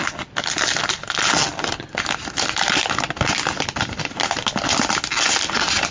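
A foil trading-card pack wrapper is torn open by hand and crinkled as the cards are pulled out, in irregular crackling flurries.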